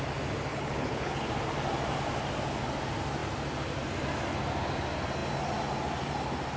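Steady street traffic noise with a low, even hum underneath and no distinct events.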